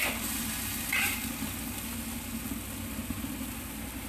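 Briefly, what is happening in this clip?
A metal spatula scrapes and clacks against a wok in several short bouts of stirring. Under it runs a steady hiss of vegetables cooking at the boil in a little seasoned water, which is there to soften them.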